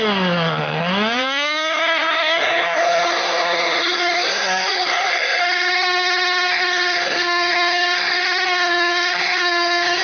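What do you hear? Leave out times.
Suzuki GSX-R sport bike's inline-four engine held at high revs through an aftermarket slip-on exhaust during a stationary burnout, the rear tyre spinning and smoking.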